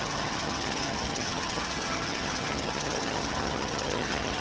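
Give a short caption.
Saturn V rocket launch roar reproduced through a theater's loudspeakers: a loud, unbroken rumble with a hiss on top, at ignition and liftoff.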